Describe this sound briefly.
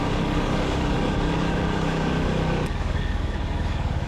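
Honda CB190's single-cylinder engine running under way, heard from the rider's seat, its note shifting in pitch a few times with gear and throttle.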